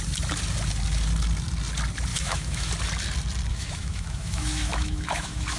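Sloshing and small splashes of wading and groping by hand in shallow, muddy rice-paddy water, scattered irregularly over a steady low rumble.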